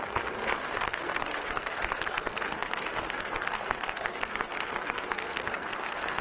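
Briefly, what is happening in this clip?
A large audience applauding.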